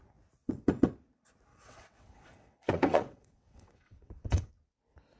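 Several separate knocks and thunks of a chainsaw and its plastic bar cover being handled and set down on a wooden workbench. A cluster comes about half a second in, and the loudest thud about four and a half seconds in.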